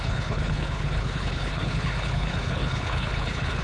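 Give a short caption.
Riding lawn mower's engine running loud as the mower is driven across the shop floor close past the camera.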